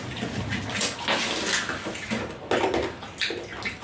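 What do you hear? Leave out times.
Plastic candy wrappers crinkling and rustling as they are handled, in irregular crackly bursts.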